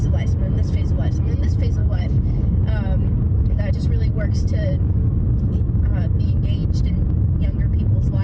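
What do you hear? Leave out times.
Steady low rumble of road and engine noise inside a car's cabin while it is driven, heavy enough to sit under a person talking.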